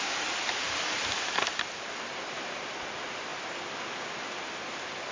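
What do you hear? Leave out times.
Steady rain hiss during a thunderstorm.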